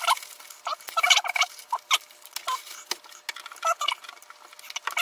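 Plastic wrappers and packets crinkling and rustling in the hands as they are pulled out of a bag, in short irregular bursts.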